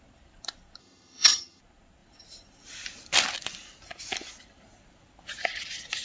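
A single sharp click about a second in, then brief crinkling of tissue paper as small cosmetic packages are handled and set down, with a few faint rustles and ticks near the end.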